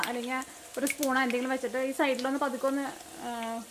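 Masala-coated potato slices sizzling as they shallow-fry in hot oil, with a few sharp clicks of a steel spatula on the pan near the start and about a second in as slices are lifted and turned. A person talks over the frying for much of the time.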